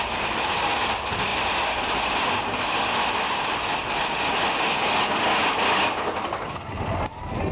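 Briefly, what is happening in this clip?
Mine-train roller coaster running along its track, a loud steady rattle and rush of wheels and cars that rings in a rock tunnel.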